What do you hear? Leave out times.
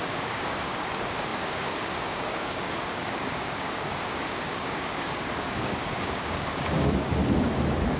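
Steady rain falling.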